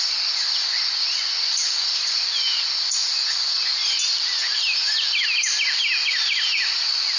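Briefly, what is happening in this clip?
Outdoor nature ambience.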